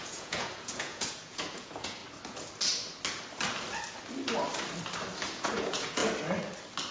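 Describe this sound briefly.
Rapid, irregular slaps and taps of forearms and hands striking and deflecting each other in Wing Chun chi sau (sticky hands) drilling, with cloth rustle.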